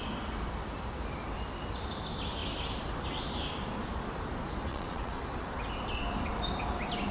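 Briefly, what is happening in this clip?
Small songbirds singing in repeated bursts of high chirps and trills over a steady faint background hush.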